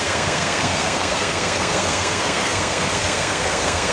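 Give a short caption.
A small mountain stream cascading over rocks.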